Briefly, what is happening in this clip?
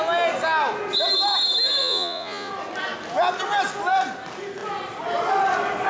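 Shouting voices of spectators and coaches at a wrestling bout in a gym.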